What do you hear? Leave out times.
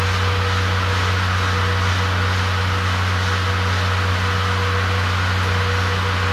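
DMF15HZ-G diesel generator engine under the floor of a JNR 14-series Suhafu 14 passenger car, running at a steady speed to supply the train's lighting and air-conditioning power: a constant low drone with a fainter higher hum.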